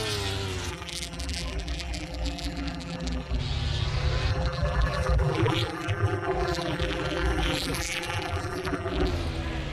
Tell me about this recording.
motogp warmup ... lavalier mics ...